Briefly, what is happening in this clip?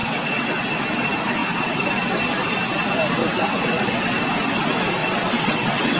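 Steady background noise with indistinct voices mixed in, and a thin continuous high-pitched tone throughout.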